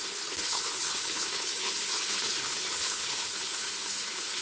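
Chopped onions sizzling steadily in hot oil in an aluminium pressure cooker, with small crackles and a wooden spoon stirring them, at the start of frying them to golden brown.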